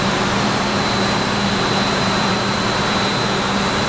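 Steady factory-floor machinery noise: an even hiss with a constant high-pitched whine and a low hum.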